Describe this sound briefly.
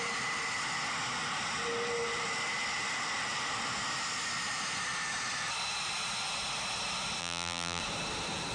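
Twin Pratt & Whitney F119 turbofans of an F-22A Raptor running at taxi power: a steady jet roar under a high whine, with whistling tones that slowly slide down and back up as the aircraft moves.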